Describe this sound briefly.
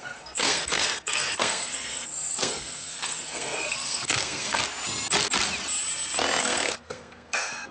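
Workshop teardown sounds of a Kayo EA110 electric quad being stripped: irregular clicks and clatter of parts and plastics coming off, with short bursts of a power tool, broken by brief quiet gaps.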